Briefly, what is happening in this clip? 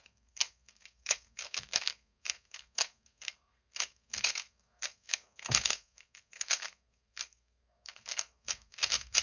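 Stickerless 3×3×3 speed cube being turned rapidly by hand during a timed solve: quick, irregular plastic clicks and clacks as the layers snap round, in runs of several turns with brief pauses.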